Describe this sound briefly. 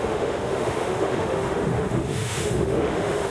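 Steady rush of wind and water as a boat moves across choppy lake water, with a constant low hum underneath.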